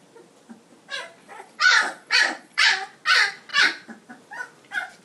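A series of short, high-pitched dog yelps, about two a second, loudest in the middle and trailing off into a few quieter ones near the end.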